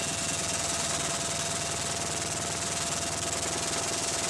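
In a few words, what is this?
minigun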